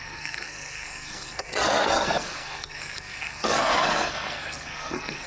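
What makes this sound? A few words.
shotgun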